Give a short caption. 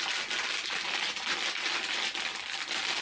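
Plastic packet of Haribo Softies sweets crinkling continuously as it is squeezed and felt in the hands.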